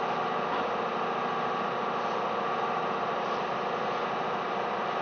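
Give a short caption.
Diesel railbus engine idling steadily while the railcar stands still, heard from inside the car.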